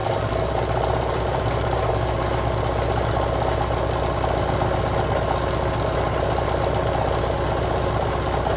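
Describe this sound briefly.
Meister Class 76 electric sewing machine sewing a triple-step (multi-point) zigzag stitch.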